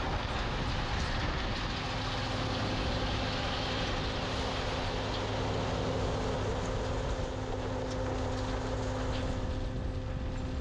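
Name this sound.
dump truck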